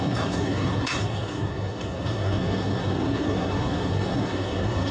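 Tableware clinking: one sharp clink about a second in, with a few fainter clicks, over a steady low hum.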